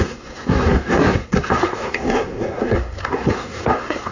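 Items being shifted around inside a box during a search through its contents: irregular knocks, taps and short rustles, the sharpest knock a little before the end.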